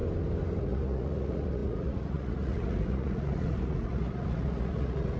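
A 1967 Volkswagen Beetle's air-cooled flat-four engine running steadily at highway speed, with road and wind noise, heard from inside the cabin.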